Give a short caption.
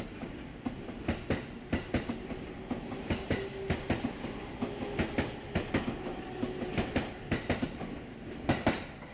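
JR East E231 series electric commuter train pulling away from a station. Its VVVF inverter traction motors give a rising whine as it starts off.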